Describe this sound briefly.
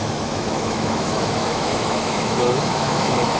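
Car engine hum and tyre and road noise heard from inside the cabin while driving, steady throughout.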